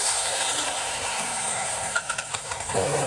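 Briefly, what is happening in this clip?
A woodworking power tool's motor runs at a steady high whine, cuts out briefly, starts again and winds down with falling pitch.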